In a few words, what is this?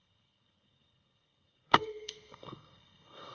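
air rifle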